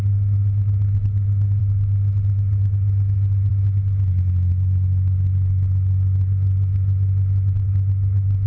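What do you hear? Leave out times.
Motor scooter engine running at a steady cruising speed: a steady low drone.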